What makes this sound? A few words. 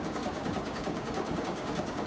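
marine engine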